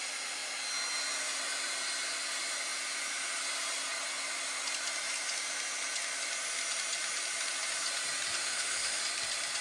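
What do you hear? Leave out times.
A hand-held hot-air dryer blowing steadily, drying freshly sprayed alcohol ink.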